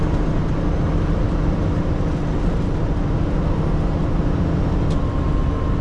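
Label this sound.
truck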